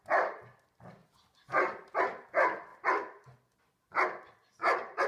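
Doberman barking repeatedly, about ten sharp barks in uneven clusters. This is the dog "talking to the ball": barking at the tennis ball it wants while it holds its place at the boy's leg, waiting to be released to get the ball.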